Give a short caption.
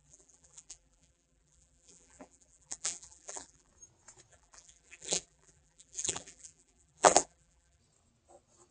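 Kittens moving about on a booth floor: light scratching and pattering of paws and claws, with scattered clicks and taps as they knock coin flips and clear plastic stands around.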